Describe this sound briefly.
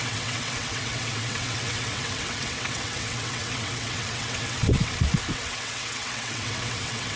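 Bitter melon and eggs sizzling in a frying pan while being stirred with a silicone spatula, with a few light scraping clicks.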